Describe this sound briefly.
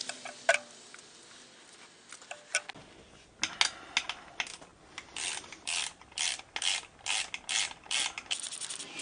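Metal clinks and knocks as a parking heater on its steel mounting bracket is fitted and its bolt lined up against the car's bumper frame.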